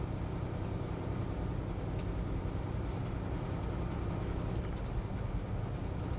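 Steady low rumble of a semi-truck's diesel engine running, heard from inside the cab.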